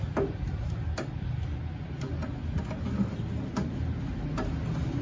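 Scattered, irregular light clicks and taps as fingers work a plastic wire connector on the terminals of a microwave turntable's small synchronous motor, over a steady low background rumble.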